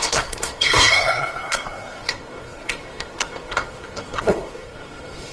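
Stainless steel mixing bowl clanking and clicking as it is handled and seated on a stand mixer. The loudest clank comes about half a second in and rings briefly like struck metal, followed by scattered lighter metallic ticks and knocks.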